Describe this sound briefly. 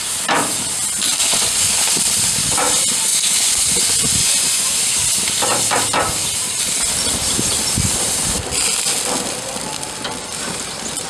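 Meat sizzling on a grill, a steady hiss. A few sharp metal clicks come as the hand-forged steel steak turner knocks on the grate.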